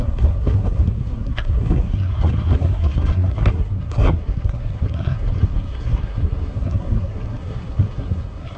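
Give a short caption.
Wind rumbling on the microphone of a riding mountain bike, with scattered clicks and rattles from the bike.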